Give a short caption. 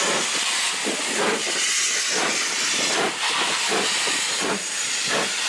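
Ivatt Class 2MT 2-6-0 steam locomotive pulling away: a steady run of sharp exhaust beats that quicken as it gathers speed, over the hiss of steam from open cylinder drain cocks.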